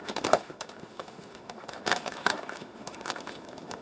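Rubber balloon being stretched and worked by hand over a radio receiver and its wires: irregular rubbing and rustling with scattered small clicks and crinkles.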